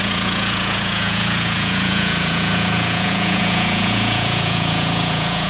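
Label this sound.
tractor engine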